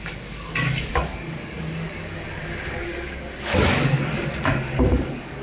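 Kitchen cabinet door being handled and opened, with several light knocks and a louder clatter about three and a half seconds in.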